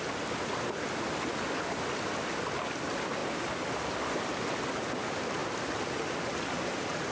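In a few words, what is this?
stream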